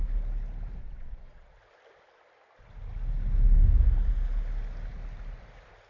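Water surging in two slow swells of low rushing noise, each building and then fading away, with a short lull between them.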